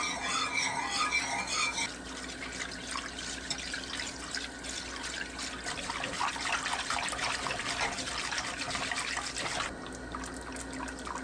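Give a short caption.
Small metal whisk beating acorn starch and water in a nonstick frying pan, its wires clicking and scraping against the pan as the mixture thickens.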